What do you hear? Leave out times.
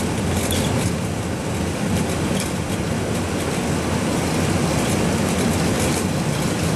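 Airbus A320 flight-deck noise during the landing roll and turn-off: a steady rush and rumble from the engines, airflow and tyres on the runway, with a few sharp knocks.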